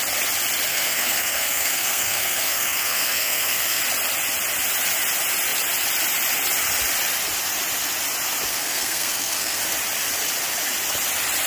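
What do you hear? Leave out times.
Waterfall pouring down: a steady, unbroken rush of falling water.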